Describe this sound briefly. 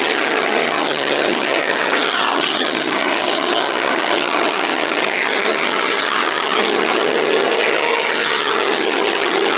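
Late Model stock cars racing round a short oval, their V8 engines running hard at speed. The engine note swells and fades as cars pass and go into the turns.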